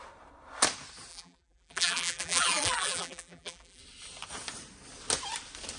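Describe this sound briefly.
Protective plastic film being peeled off the back of a new iMac, rustling and crinkling with sharp crackles.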